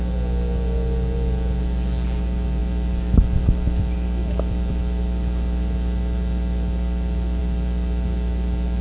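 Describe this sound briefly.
Steady electrical mains hum on the sound system's microphone line, with a few soft knocks.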